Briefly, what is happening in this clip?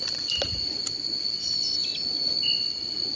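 Night insects droning steadily at a high pitch.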